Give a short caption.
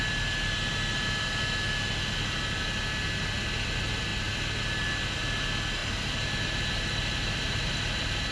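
Helicopter in flight heard from inside the cabin: a steady low drone from the rotor and engine, with a constant high whine above it.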